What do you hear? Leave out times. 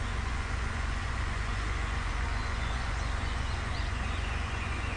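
Diesel railcar engine running with a steady low hum that steps up and down in level a few times.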